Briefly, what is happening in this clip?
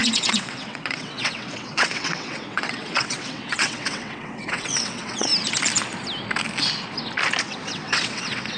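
Footsteps in slide sandals on a dirt road, a steady run of short scuffs and taps, with birds chirping now and then.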